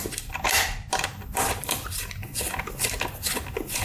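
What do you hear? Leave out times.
A hex screwdriver loosening socket-head screws and nuts in a stack of acrylic panels and a circuit board: irregular small clicks and scrapes of the metal bit turning in the screw heads.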